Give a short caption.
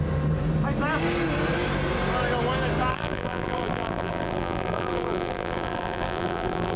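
Pontiac GTO drift car's V8 idling with a heavy, steady low rumble, heard from inside the cabin.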